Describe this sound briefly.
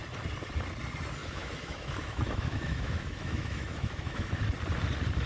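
Riding a motorbike through city traffic: uneven wind rumble on the microphone over engine and road noise.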